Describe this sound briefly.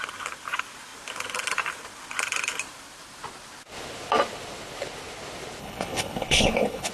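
A tin can handled on a wooden tabletop.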